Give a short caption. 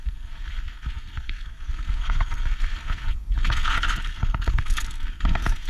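Rigid 1990 Peugeot Hurricane mountain bike ridden fast down a dirt trail: its Michelin Wild Gripper tyres crunching over dirt and leaf litter and the unsuspended bike rattling and knocking over bumps, over a steady low wind rumble on the microphone.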